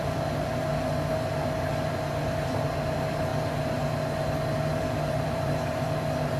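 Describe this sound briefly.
Steady whir of a small motor or fan running, with a constant hum in it.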